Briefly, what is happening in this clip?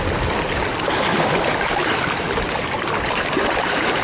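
Shallow river water rushing and lapping, with light splashing from hands and wading legs in the current. It swells louder a few times.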